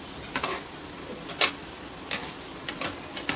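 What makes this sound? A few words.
cooking utensils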